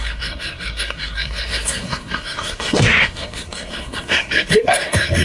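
A single loud, sudden whack about two and a half seconds in, over faint rhythmic background sound.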